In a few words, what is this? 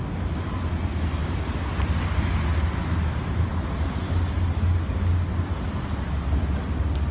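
streetcar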